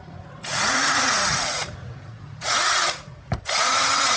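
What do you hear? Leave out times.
Bosch GSB 180-LI 18V cordless combi drill running in short bursts.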